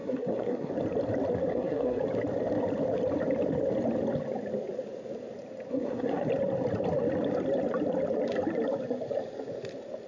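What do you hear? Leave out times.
Scuba diver's breathing heard through an underwater camera.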